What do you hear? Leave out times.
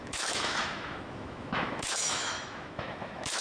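Suppressed .22 LR CZ Scorpion fired shot after shot at a steel gong, about twenty times in all.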